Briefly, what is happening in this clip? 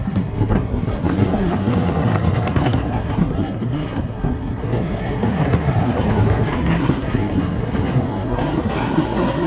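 Roller coaster train running along its track, heard from on board: a steady, heavy rumble and clatter of wheels on the rails.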